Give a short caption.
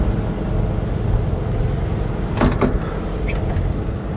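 Rotator wrecker's diesel engine idling steadily.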